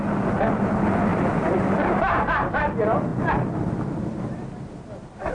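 Indistinct men's voices over a steady low hum of street noise; the voices stop about three and a half seconds in and the background then fades.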